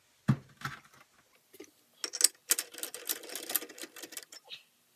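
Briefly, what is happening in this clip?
A screw-on lathe chuck being broken loose and taken off the threaded spindle nose.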